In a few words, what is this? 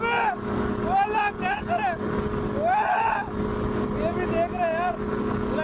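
paramotor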